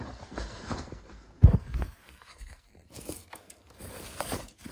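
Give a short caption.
Fabric rustling and handling noise as shoes are packed into a bag, uneven throughout, with two dull thumps.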